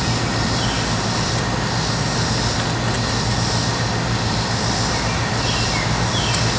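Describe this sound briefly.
A hand trowel digging into dry garden soil, heard only as a few faint scrapes and ticks over a steady low background hum.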